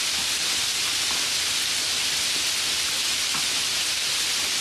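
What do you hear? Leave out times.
Steady, even hiss like falling rain.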